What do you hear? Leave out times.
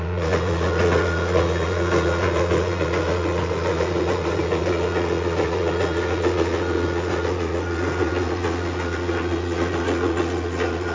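Skid steer's engine idling steadily.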